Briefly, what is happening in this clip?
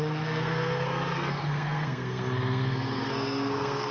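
Big-rig diesel semi trucks launching off a drag-strip start line at full throttle. The deep engine note climbs and drops back with each gear change, a high whistle rises and falls over it, and the sound fades as the trucks run away.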